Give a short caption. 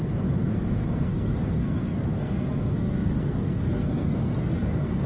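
Jet airliner cabin noise during the landing approach: a steady low rumble from the engines and the airframe.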